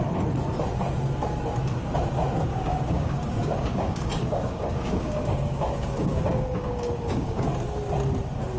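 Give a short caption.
Jōmō Electric Railway 700-series electric train (former Keio 3000 series) heard from inside the car, running on the rails with its motor whine falling steadily in pitch as it slows. After the whine fades it settles to a steady low hum.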